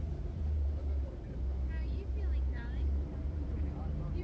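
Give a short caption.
Wind buffeting the microphone over choppy sea.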